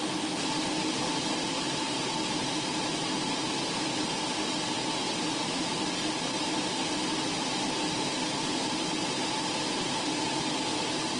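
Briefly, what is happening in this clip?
Steady drone of an aircraft in flight heard inside the cabin: engine noise and rushing air at a constant level, with a faint steady hum running through it.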